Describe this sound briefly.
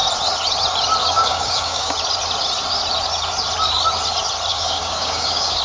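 Open-country ambience of dense, continuous high birdsong.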